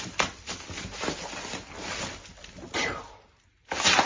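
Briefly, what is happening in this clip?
Plastic air-pillow packing cushions crinkling and crackling in bursts as a Boston terrier snaps at and grabs them.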